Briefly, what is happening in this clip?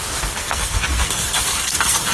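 Australian Shepherd puppies scuffling and playing on dry straw and dirt: scattered rustling and scratching of paws.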